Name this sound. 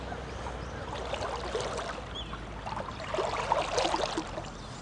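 water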